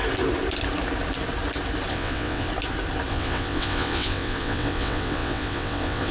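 Pot of ramen water at a rolling boil: a steady bubbling rumble, with scattered sharp little clicks and pops through it.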